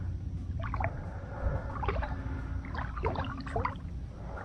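Shallow water gurgling and trickling around a wading angler, with scattered small splashes over a steady low rumble.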